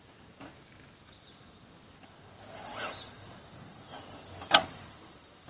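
RC rock crawler working over rock: a small click, a short scrabbling swell about two and a half seconds in, then a sharp knock about four and a half seconds in, with a few fainter clicks around it.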